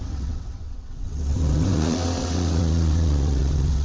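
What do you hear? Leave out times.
Crickets chirping.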